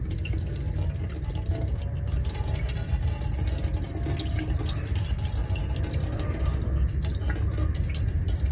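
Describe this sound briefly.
Liquid splashing and dripping into a vessel.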